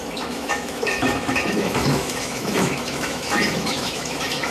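Water running from a bottled-water dispenser's tap into a stainless steel bowl of ground spices, a steady pour.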